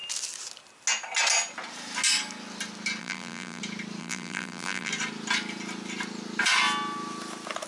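Steel bolts, washers and locking nuts clinking and clicking as they are handled and fitted by hand to a steel hitch bracket, with the crinkle of bubble wrap underneath. A steady low hum starts about one and a half seconds in and stops just before the end.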